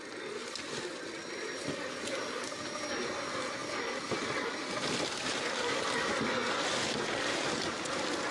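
1:6 scale RC Jeep Willys rock crawlers driving over river rocks: electric motors and gear drivetrains whining while tyres crunch and stones click and knock. It grows louder as the nearer truck approaches, with a few sharp clicks.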